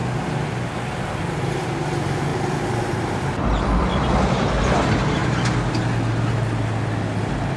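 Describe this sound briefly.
Street traffic: vehicle engines running and passing steadily.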